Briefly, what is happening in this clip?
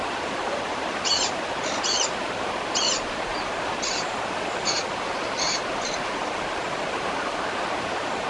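Steady rush of a waterfall, with clusters of short, high bird calls over it.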